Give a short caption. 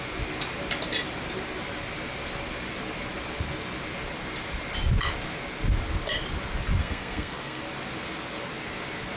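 A metal spoon clinking lightly against a plate now and then.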